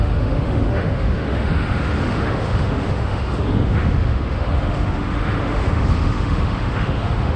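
Steady road traffic noise from a busy multi-lane city street beside the pavement, heaviest in the low rumble, with faint short ticks about every second and a half.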